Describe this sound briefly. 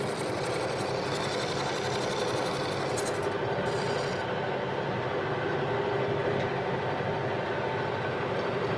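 Metal lathe running, with a steady hum from its drive.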